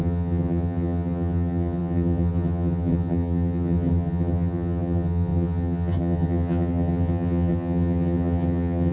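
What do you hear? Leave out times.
Airliner cabin noise on approach to landing: a steady, loud rumble of engines and airflow, with a steady hum running through it.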